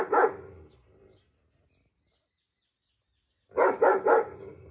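German shepherd barking loudly at another dog. It gives two or three deep barks at the start, then another quick run of three about four seconds in, and a weaker bark near the end.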